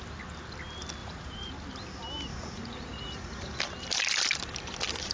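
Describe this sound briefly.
Water splashing and sloshing as a plastic mesh basket of mud is dipped and shaken in shallow water, washing the mud out through the holes.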